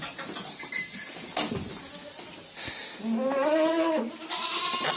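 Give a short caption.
Bleating in a pen of goats and sheep.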